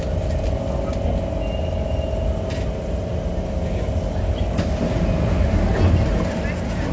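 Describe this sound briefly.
Steady electric whine over a low rumble from a Kawasaki Heavy Industries C151 metro train's drive equipment, heard inside the car as it stops at a platform.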